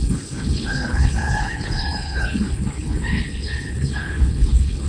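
A rooster crowing faintly: one long held crow lasting about a second and a half, followed by a few shorter calls, with small birds chirping.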